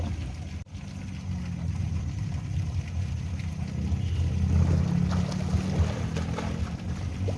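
Light splashing of pool water over a steady low rumble.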